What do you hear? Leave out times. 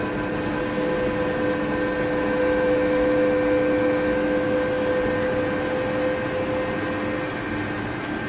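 Von Roll Mk III monorail car running at steady speed, heard from inside the car: a steady whine of several fixed tones over a constant rumble of running gear.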